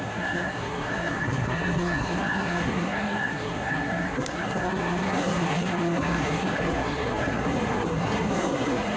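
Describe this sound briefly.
NJ Transit bi-level passenger coaches rolling past close by as the train pulls out of the station, with many quick wheel clicks over the rail joints.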